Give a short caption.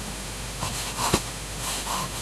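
A TWSBI Go fountain pen's stainless-steel nib writing on paper: short, quiet scratches as each stroke is made.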